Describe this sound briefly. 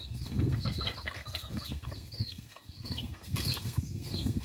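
Birds chirping.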